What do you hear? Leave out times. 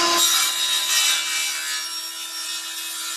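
Hitachi combination woodworking machine (circular saw and jointer) running with a steady hum as boards are fed through.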